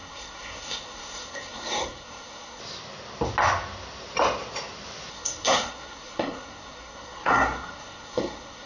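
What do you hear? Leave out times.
Crockery being handled and set down on a wooden table: a series of separate clinks and knocks from mugs and dishes, spaced irregularly.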